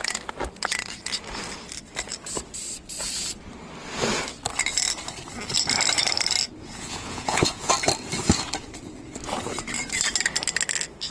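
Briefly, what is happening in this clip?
Aerosol spray-paint cans clinking and knocking as they are handled.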